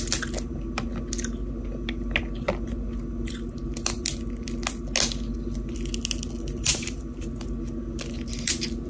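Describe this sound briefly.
Close-miked eating of seafood such as crab: scattered sharp cracks and crunches with chewing, a handful much louder than the rest, over a steady low hum.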